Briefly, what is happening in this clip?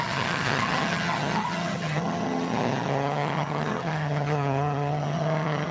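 Historic rally cars, one after another, braking into and accelerating out of a tight hairpin. The engines rev up and drop back again and again through the gear changes, with tyres squealing.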